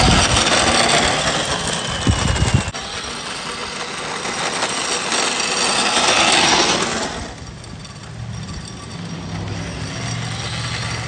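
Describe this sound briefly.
Razor E90 electric scooter.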